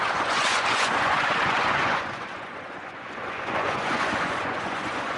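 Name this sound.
wind noise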